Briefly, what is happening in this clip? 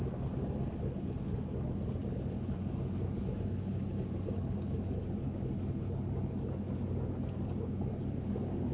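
Boat motor running steadily with the boat under way, a low, even hum.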